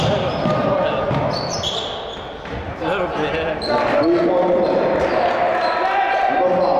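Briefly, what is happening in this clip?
Live basketball game sound in a reverberant gym.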